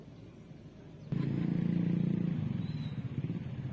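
Small engine running close by, coming in suddenly about a second in as a steady low hum that eases a little after another second.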